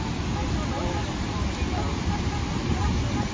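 Steady rushing roar of the Niagara River rapids, with faint voices of people in the background.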